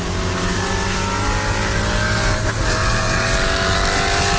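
Car engine at full throttle in a street race, its pitch climbing steadily, with a brief break about two and a half seconds in as it shifts up, then climbing again.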